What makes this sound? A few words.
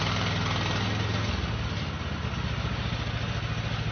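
sawmill engine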